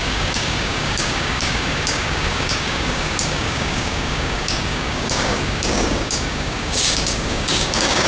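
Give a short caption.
Computer mouse clicking.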